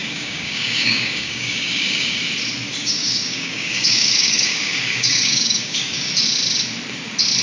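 An insect trilling in short, high-pitched pulses about once a second, starting about two and a half seconds in, over a faint steady background hiss.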